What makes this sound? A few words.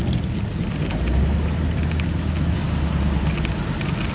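car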